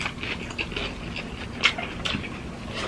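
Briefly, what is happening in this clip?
Close-up chewing and mouth sounds of people eating rice, hotdog and egg by hand: wet chewing with many sharp clicks and smacks scattered throughout.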